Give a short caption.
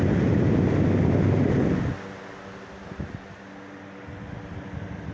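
Electric box fan running: a steady motor hum under a rush of air from the spinning blades.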